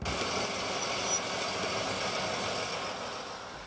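Diesel shunting locomotive running steadily as it hauls a train slowly past, growing a little fainter near the end.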